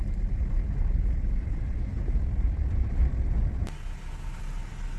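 Low, steady road and engine rumble inside a moving car. About four seconds in it cuts abruptly to a lighter rumble with more hiss.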